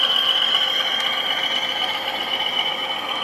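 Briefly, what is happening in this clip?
OO gauge model Class 20 locomotive running along the track with a wagon in tow.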